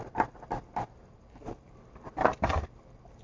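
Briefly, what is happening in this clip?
Close-up eating noises from someone eating chow mein: irregular soft smacks, clicks and chewing sounds, a few at a time with short gaps between.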